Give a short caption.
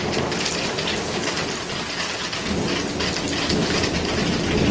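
Steady rain falling during a thunderstorm.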